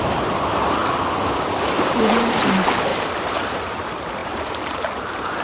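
Sea waves washing on a shore with wind: a steady rushing hiss that swells about half a second in and again near the end.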